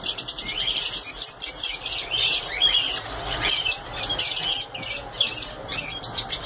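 Budgerigars chattering: a dense, continuous run of quick high chirps and warbles.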